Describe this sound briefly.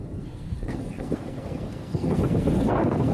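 Wind buffeting an action camera's microphone on a small boat.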